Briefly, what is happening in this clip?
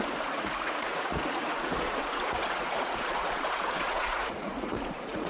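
A shallow stream babbling over stones, with scattered irregular knocks of footsteps on the rocky bed.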